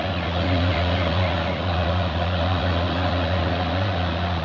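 Heavy mining diesel engines of a Cat 395 hydraulic excavator working and a Cat 772G haul truck standing beside it, a steady deep drone that holds at one pitch.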